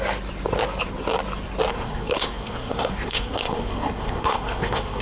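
Raw rice-paddy crabs crunching and cracking as their shells are broken apart and eaten: irregular crisp cracks, the loudest snap about two seconds in.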